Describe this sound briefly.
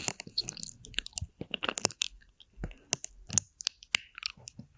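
Wet mouth sounds made right on a binaural microphone's silicone ear.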